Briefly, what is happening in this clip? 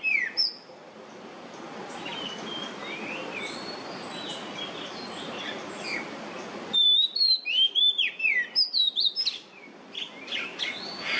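Oriental magpie-robin singing in the loud, full style kept-bird fanciers call nyemplong.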